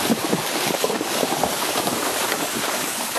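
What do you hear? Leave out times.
Horses' hooves splashing steadily through shallow water, a dense run of irregular splashes as several horses wade along a flooded track.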